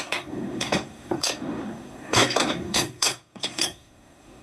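Metal ladle and glass bottle clinking as they are handled, about ten sharp clicks in quick, uneven succession that stop about four seconds in.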